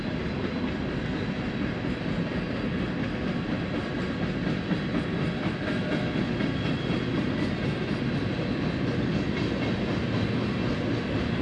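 Freight cars of a BNSF mixed manifest train rolling steadily past on steel wheels and rails.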